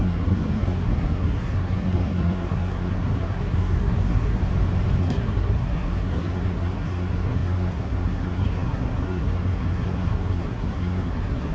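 Passenger train running steadily, heard from inside the coach: a continuous rolling rumble with a low, even hum and an occasional faint click.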